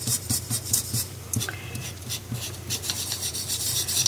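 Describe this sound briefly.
A paintbrush stirring acrylic paint on brown paper: faint scratching and swishing of the bristles against the paper, coming and going in stretches.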